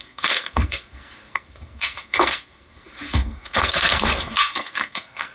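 Plastic retail bags crinkling and small packaged items being rummaged through in a cardboard box: irregular rustling with a few sharp clicks and knocks, busiest from about three and a half to four and a half seconds in.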